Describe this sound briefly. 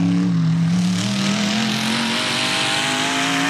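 Mega truck engine revving up and down over and over under load on the dirt course.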